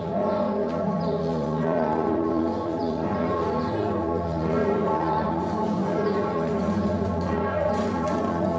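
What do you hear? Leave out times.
Bern Minster's church bells pealing.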